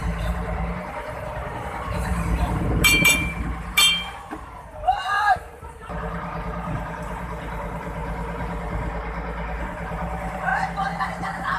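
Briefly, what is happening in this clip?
A boat engine running steadily under wind and sea noise, with men's voices shouting at several points.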